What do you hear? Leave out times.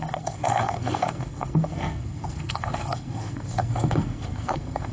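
Hard plastic toy train being handled, with irregular sharp clicks and knocks as it is turned over and its battery compartment cover is unclipped and taken off; a low steady hum runs underneath.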